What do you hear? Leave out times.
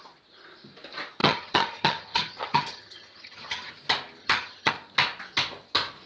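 Sharp metallic clinks and scrapes of a mason's trowel working mortar in a bucket.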